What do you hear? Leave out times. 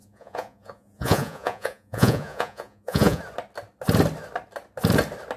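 Stihl MS311's 59 cc two-stroke engine being cranked with its recoil starter.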